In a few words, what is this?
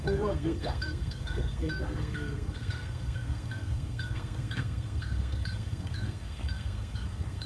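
cowbell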